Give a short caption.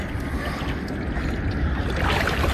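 Outdoor wind rumbling on the microphone as a steady low noise.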